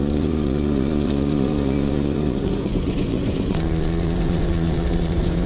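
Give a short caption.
Vespa PX 150's single-cylinder two-stroke engine running through a DRC Victory Racing aftermarket exhaust while the scooter is ridden.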